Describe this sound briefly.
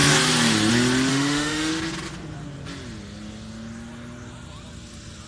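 Rally-prepared off-road 4x4 accelerating hard away from a standing start.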